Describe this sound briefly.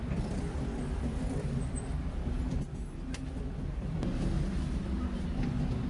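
Cleaver chopping food on a thick wooden chopping block.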